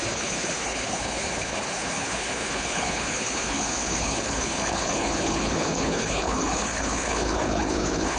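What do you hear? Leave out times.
Twin-engine turboprop plane running its propellers at taxi power while it turns on the runway end to line up for takeoff. A steady propeller and turbine drone with several held tones, easing slightly.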